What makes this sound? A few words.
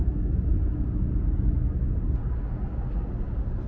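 traffic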